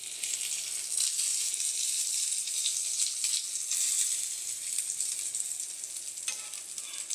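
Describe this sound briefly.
A metal spoon stirring and scraping in a steel pan of noodles, with repeated clanks that ring briefly.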